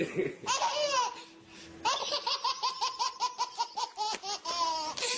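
High-pitched laughter: a squeal or two at first, then from about two seconds in a long run of quick, even laughs, about six a second.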